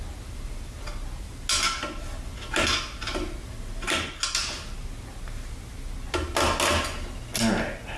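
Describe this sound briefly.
Irregular metallic clicks and scrapes, some with a short ring, as a snap ring is pried out of the intermediate (2-4) piston housing of a 42RLE automatic transmission.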